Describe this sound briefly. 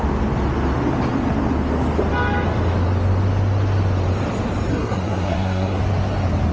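City street traffic.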